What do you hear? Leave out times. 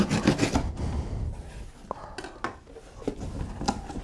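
Scissors scraping and cutting along the packing tape of a cardboard box, with cardboard rubbing and tearing as the flaps are worked open.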